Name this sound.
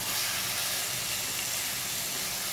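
frying chicken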